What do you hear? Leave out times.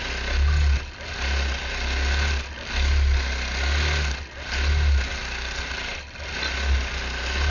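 Longarm quilting machine stitching.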